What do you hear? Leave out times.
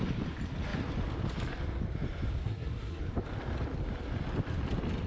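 Wind buffeting the microphone of a handlebar- or helmet-mounted camera on a mountain bike ridden along a dirt singletrack, a steady low rumble mixed with tyre noise and small rattles of the bike over bumps.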